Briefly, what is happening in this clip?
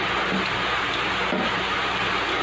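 Spatula stirring thick creamy pasta sauce in a stainless steel frying pan, with a handful of short knocks of the spatula against the pan over a faint steady hiss.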